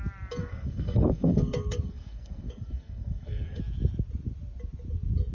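A Karayaka sheep bleats once at the start, a long wavering call. Sheep bells clank now and then, and wind buffets the microphone with a low rumble, loudest in a gust about half a second in.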